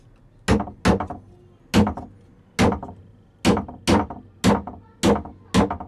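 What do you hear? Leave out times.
Hammer blows on wood, driving small nails into a wooden strip: three spaced strikes.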